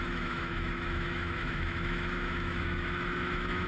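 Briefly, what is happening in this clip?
Snowmobile engine running under way at trail speed.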